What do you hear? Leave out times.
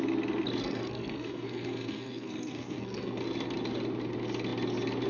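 A drill press motor runs with a steady hum.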